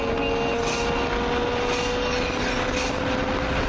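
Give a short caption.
Lotus Elise's four-cylinder engine running hard at speed, heard from inside the open cabin, with heavy road and wind noise.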